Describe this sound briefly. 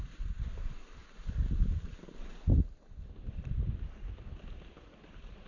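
Wind buffeting the microphone in irregular low gusts while cross-country skis glide over packed snow downhill, with a faint sliding hiss.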